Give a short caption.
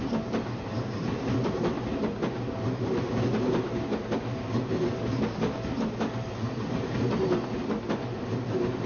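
Japanese railway crossing alarm ringing with a fast, steady, repeating tone as a Seibu electric commuter train passes.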